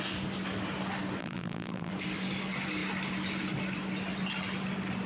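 Water poured from an aluminium jug into a pot of soaked lentils, the pouring stream getting louder and brighter from about one and a half seconds in and running on steadily.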